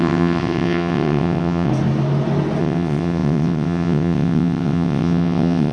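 Historic racing car engines running, several engine notes heard at once, each drifting slowly up and down in pitch.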